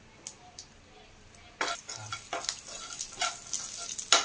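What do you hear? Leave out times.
Ground roasted spices frying in hot mustard oil in a kadhai, sizzling as a metal spoon stirs and scrapes them against the pan.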